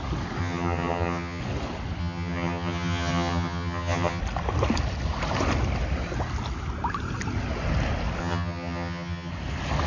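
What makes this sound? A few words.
ocean waves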